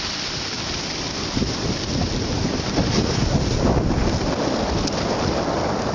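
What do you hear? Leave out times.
Sea surf breaking and washing ashore, with wind rumbling on the microphone.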